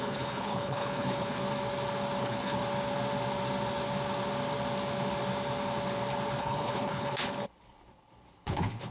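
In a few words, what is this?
extractor fan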